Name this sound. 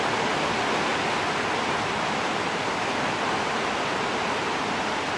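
rain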